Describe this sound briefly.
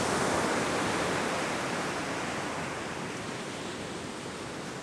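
Ocean surf breaking and washing up the beach in two long swells, with wind buffeting the microphone.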